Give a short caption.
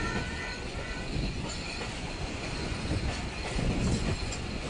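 Pakistan Railways passenger train running at speed, heard from an open coach window: a steady rumble with the clickety-clack of wheels over rail joints.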